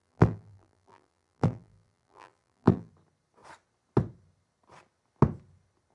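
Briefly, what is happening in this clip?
Footsteps of a person walking with a prosthetic leg, in an uneven gait.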